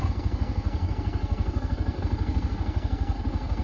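Single-cylinder four-stroke engine of a 2001 BMW F650GS running, with a steady, rapid, even thumping beat heard from the rider's seat.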